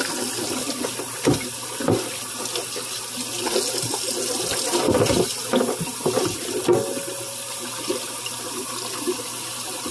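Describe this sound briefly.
Kitchen faucet running steadily into a metal sink, with about five short knocks from a raw turkey being handled under the stream.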